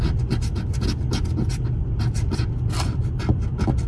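Edge of a coin scratching the coating off a scratch-off lottery ticket in quick short strokes, about seven a second, over a steady low hum.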